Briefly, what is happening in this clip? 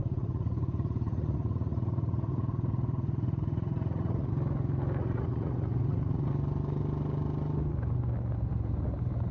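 Royal Enfield Classic 350's single-cylinder engine running steadily under way.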